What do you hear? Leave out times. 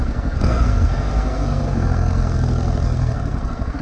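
Adventure motorcycle engine running at low revs while crawling over slippery mud.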